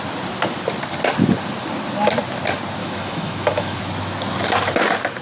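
Skateboard on concrete during a botched ollie attempt: a few light knocks as the feet shift on the board, then a little before the end a loud clatter of the tail popping and the deck and wheels slapping back onto the pavement.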